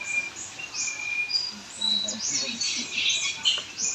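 Forest birds chirping: a stream of short high chirps with a short, steady note repeated every second or so. A single sharp click comes near the end.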